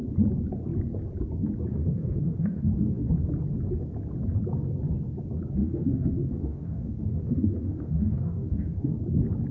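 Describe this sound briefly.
Muffled, steady low rumble of moving stream water picked up by a submerged camera.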